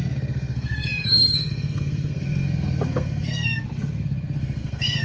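A very young kitten mewing three times: thin, high calls that rise and fall, the loudest about a second in. A steady low mechanical drone runs underneath.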